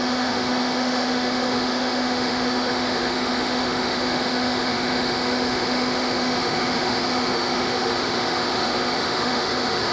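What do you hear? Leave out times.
CNC router milling a 3/16-inch aluminium sheet: the spindle runs with a steady whine over the hiss of the cutter and the dust-collection vacuum.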